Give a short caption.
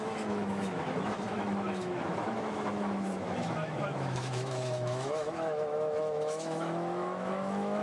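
Volkswagen Golf II GTI 16V rally car's 16-valve four-cylinder engine heard from inside the cabin, pulling hard through the gears.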